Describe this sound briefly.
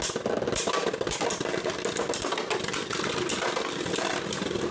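Beyblade Burst spinning tops, one of them Revive Phoenix, launched into a plastic stadium and clashing, with rapid clicks, knocks and scraping as they collide and grind on the stadium floor.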